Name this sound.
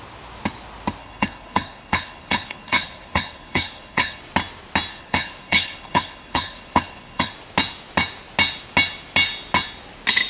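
hammer on anvil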